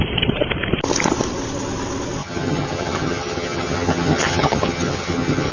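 Car tyre rolling slowly over plastic bottles on gravelly asphalt: plastic crackling and popping and grit crunching under the tread, over the low rumble of the car. A single sharp crack about four and a half seconds in.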